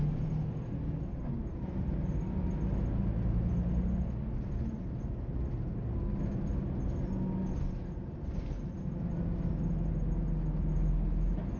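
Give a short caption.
Scania K360IB bus's DC13 inline-six diesel running under way. Its engine note steps up and down several times as the Opticruise automated gearbox shifts.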